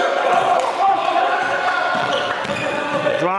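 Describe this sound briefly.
Basketball being dribbled on a hardwood gym floor during live play, with players' voices calling out over the echoing gym noise.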